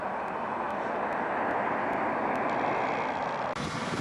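Railroad switch snow sweeper running at work, a steady, dense machine noise. Near the end it changes abruptly to a louder, airy rush as the blower blasts snow off the track.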